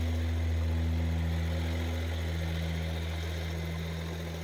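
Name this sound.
tractor engine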